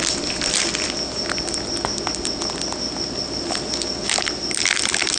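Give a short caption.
A piping bag of cream crinkles and crackles as it is squeezed and dollops are piped.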